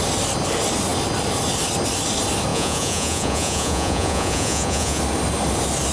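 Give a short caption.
Aerosol spray-paint can hissing in repeated bursts, some short and some longer, with brief breaks between them as paint is sprayed onto the steel side of a freight car.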